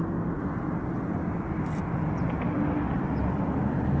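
Boeing 747 SuperTanker's jet engines, a steady rumble as the four-engined airliner climbs away from a low retardant drop.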